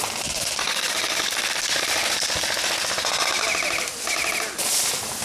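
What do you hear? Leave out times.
Airsoft guns firing rapid full-auto bursts, several in a row.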